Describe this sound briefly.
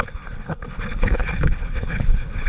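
Muffled, jittery rumbling and rubbing of a GoPro camera jostling on a walking dog's back, with wind on the microphone.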